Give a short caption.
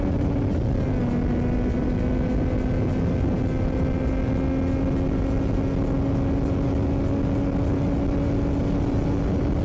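Yamaha XSR900's three-cylinder engine held at high revs at around 200 km/h, under heavy wind rush.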